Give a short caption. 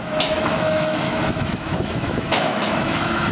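Link-Belt 240LX long-reach excavator working: its diesel engine runs steadily under load, with a hydraulic whine that swells and fades as the boom moves and the upper structure slews.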